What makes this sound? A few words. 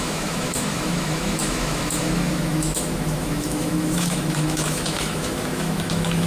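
computer keyboard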